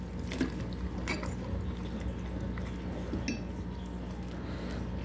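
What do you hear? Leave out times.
Metal fork cutting pizza on a plate, with scattered clinks and scrapes of the fork against the plate over a steady low hum.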